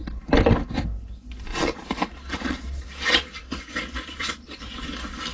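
Cardboard drone packaging being handled: a knock about half a second in, then irregular scrapes, rustles and clicks of boxes and wrapping being moved around.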